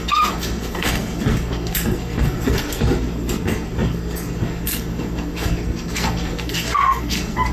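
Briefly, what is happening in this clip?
Small dog in a wire crate giving short high barks, with the metal crate rattling and clicking in between as it jumps at the bars.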